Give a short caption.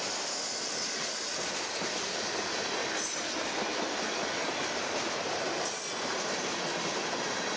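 Cars of a Union Pacific mixed freight train rolling past close by on steel rails: a loud, steady rumble of wheels.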